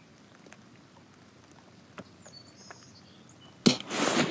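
A single sharp rifle shot about four seconds in, followed by a brief rushing noise; before it, only faint clicks and rustles of handling.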